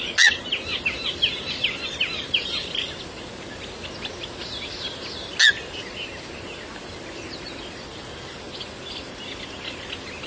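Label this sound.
coot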